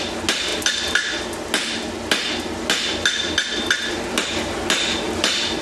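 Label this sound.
hammer on anvil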